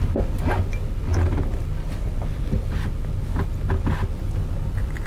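A few faint, scattered clicks and taps of a bamboo skewer against a ceramic bowl as food is picked from it, over a low steady room hum.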